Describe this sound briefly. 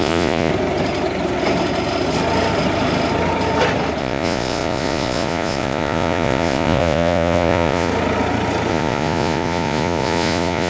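Linde forklift engine running as the truck drives and manoeuvres, its pitch rising and falling a little.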